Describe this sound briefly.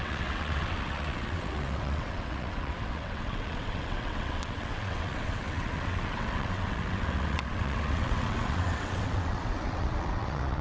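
Road traffic: cars driving through an intersection, a steady hum of engines and tyres.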